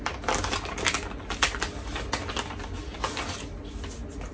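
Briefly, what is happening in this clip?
Thin clear plastic bag crinkling in small, irregular clicks and rustles as a fabric face mask is handled and pulled out of it.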